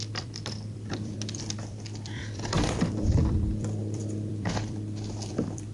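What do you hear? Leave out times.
Steller's jays hopping and pecking close to the microphone: scattered, irregular taps and clicks of claws and beaks on the feeding surface, with peanuts knocked about.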